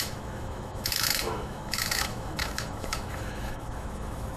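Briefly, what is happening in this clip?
Top sling swivel being twisted off the magazine cap of a Remington 870 pump shotgun by hand.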